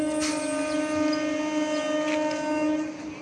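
Indian Railways electric multiple unit (EMU) train sounding one long steady horn blast as it approaches, the horn cutting off about two and a half seconds in. The train's running noise on the track carries on underneath and after it.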